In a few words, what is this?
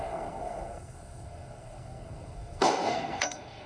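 rifle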